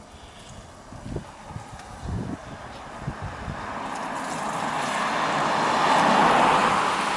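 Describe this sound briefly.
A Toyota RAV4 SUV driving past on the road.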